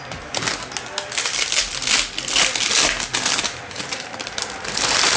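Foil trading-card pack wrappers (2023 Panini Prizm Baseball) crinkling as packs are torn open by hand and the wrappers crumpled, in irregular crackles that are loudest near the end.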